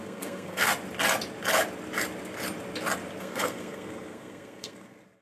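Crisp deep-fried spring roll wrapper crackling and crunching as a fork presses and breaks into it, a series of about eight irregular sharp crunches that grow fainter, the sign of a well-fried, crisp shell. The sound cuts off abruptly shortly before the end.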